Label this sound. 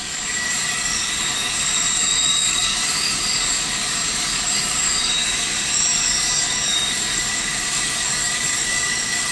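jet engine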